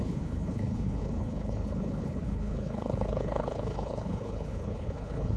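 Medical helicopter hovering nearby, its rotor and turbine making a steady, loud drone.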